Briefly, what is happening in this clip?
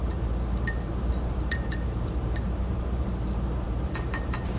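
Kitchen handling sounds: a few sharp clicks and knocks and some small clinks.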